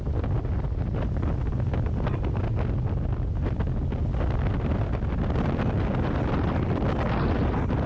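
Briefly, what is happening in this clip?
Heavy wind buffeting the microphone while speeding over water during a towed tubing ride, with the rush of water beneath.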